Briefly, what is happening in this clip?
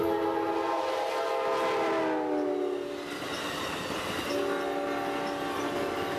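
Amtrak passenger train's multi-tone horn.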